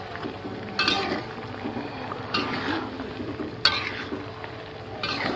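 Metal spatula stirring chicken bones and vegetables in a metal wok of broth. It scrapes and knocks against the pan four times, about every second and a half.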